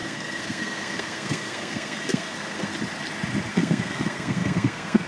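A car engine idling steadily, with a faint high whine held throughout. From about three and a half seconds in, gusty rumbling from wind on the microphone comes in.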